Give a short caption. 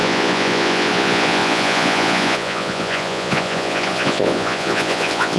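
Steady rush of river water flowing past a mill.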